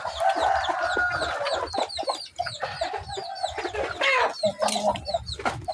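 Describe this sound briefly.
Kampung (village) chickens clucking around a bowl of corn-and-rice feed.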